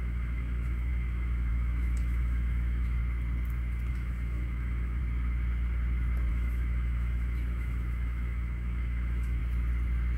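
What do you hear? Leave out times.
Steady low background hum with a thin, faint high whine, unchanging throughout, with a few faint scattered ticks.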